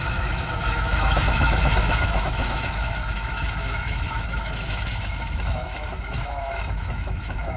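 Steam traction engine running as it hauls a trailer, a steady low mechanical rumble.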